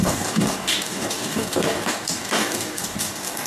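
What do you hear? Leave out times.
Kittens playing on a tile floor and a fleece cat bed: irregular taps, scuffs and soft knocks of paws and bodies.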